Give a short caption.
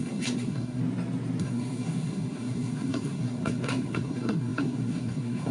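Scattered light clicks and knocks of plastic tape reels being handled and seated onto a reel-to-reel deck's hubs, over a steady low hum.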